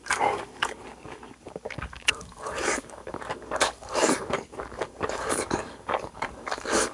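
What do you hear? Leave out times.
Close-miked eating of spicy cold mixed noodles (bibim naengmyeon): noodles slurped in and chewed, with a steady run of short wet mouth clicks and bites.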